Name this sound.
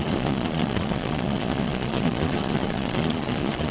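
rain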